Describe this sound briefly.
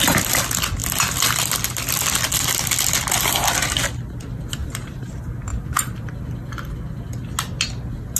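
Plastic packaging bags crinkling and rustling in irregular bursts as lock parts are unwrapped and pulled from a cardboard box.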